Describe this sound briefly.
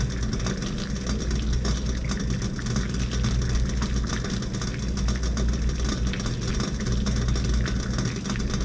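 Water at a full rolling boil in a stainless steel pot on an electric stovetop: a steady rumbling bubble with dense fine popping.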